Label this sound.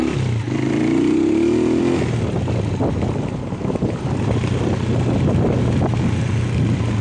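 motorcycle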